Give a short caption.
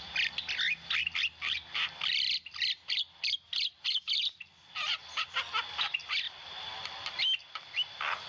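Javan myna chattering and singing vigorously: dense runs of rapid clicks, whistles and harsh chirps with short pauses between them. A thin steady high tone runs underneath.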